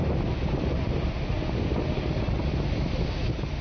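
Wind buffeting the microphone: a steady, loud rumbling noise.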